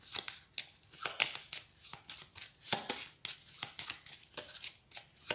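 A deck of sleeved game cards being shuffled overhand by hand: a rapid, irregular run of light clicks and flicks as the cards slide and drop against one another.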